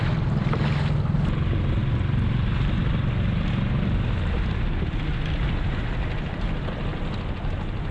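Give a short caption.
Mercury outboard motor running steadily with the skiff under way, with wind buffeting the microphone and water rushing along the hull.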